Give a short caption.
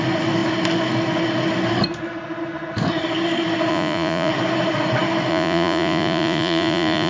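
A 1967 WMW BT10/2 drill press running with an M8 countersink cutting a metal plate: a steady motor and spindle hum with one constant tone and the rough noise of the cut.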